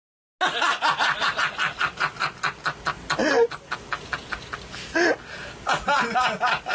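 Hearty male laughter in rapid, rhythmic pulses, easing briefly in the middle and then picking up again. The audio cuts to dead silence for the first half second and again near the end.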